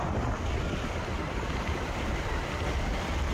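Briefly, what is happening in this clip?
Wind buffeting the microphone: a steady rushing noise with a heavy low rumble.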